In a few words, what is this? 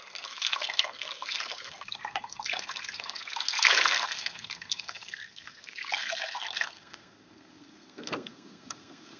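running water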